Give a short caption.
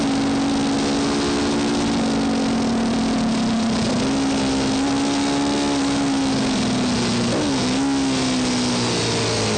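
Engine heard from an onboard camera while lapping a race circuit at speed, very loud with heavy wind roar.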